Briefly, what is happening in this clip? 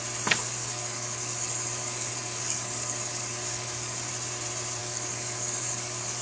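Small metal clicks and taps from a screwdriver and screws fastening the secondary diaphragm cover onto a Holley 4000 four-barrel carburetor, scattered through.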